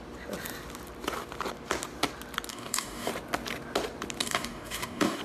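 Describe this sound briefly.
Homemade fluffy slime, made with shaving cream, being stretched and squeezed by hand, giving a string of sharp, irregular pops and crackles.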